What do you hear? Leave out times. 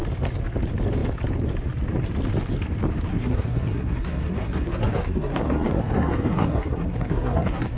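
Wind buffeting the camera microphone as a 2015 Giant Trance full-suspension mountain bike rolls fast down a rocky trail, with a steady low rumble and frequent small knocks and clatters from the tyres and bike over the rock.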